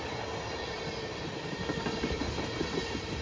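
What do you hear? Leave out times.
Freight train of tank cars rolling past, steel wheels clattering over rail joints in rhythmic groups as each pair of trucks goes by, over a steady rumble with a high-pitched ringing tone running through it.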